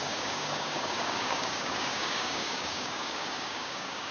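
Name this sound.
tram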